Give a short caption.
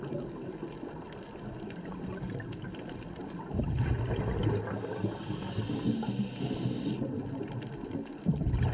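Scuba diver breathing through a regulator underwater: a burst of exhaled bubbles.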